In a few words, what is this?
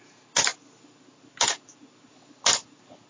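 computer clicks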